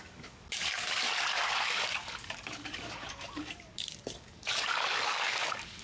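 Water poured into a stainless steel bowl, twice, each pour splashing for a second or so, with a short knock near the end.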